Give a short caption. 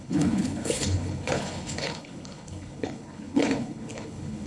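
Close-up eating sounds: wet chewing and lip smacks, with fingers squishing curry and rice on the plate, heard as a string of short, irregular wet clicks and squelches over a faint steady hum.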